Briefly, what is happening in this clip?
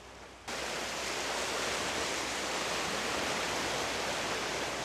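Steady hiss of sea surf washing against a rocky breakwater.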